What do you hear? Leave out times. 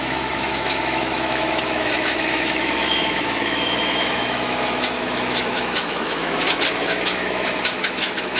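Diesel engine of a Dieci telehandler running steadily as it lifts straw bales.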